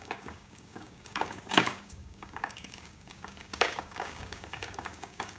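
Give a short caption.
Reformed gym chalk being crushed and crumbled between bare hands, giving irregular crisp crunches and crackles that come in clusters with quieter pauses between them.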